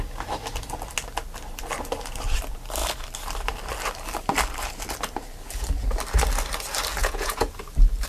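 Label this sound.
card pack wrapper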